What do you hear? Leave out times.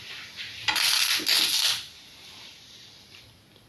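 A spatula scraping and knocking against a frying pan as an egg-dipped sandwich is worked loose and turned over.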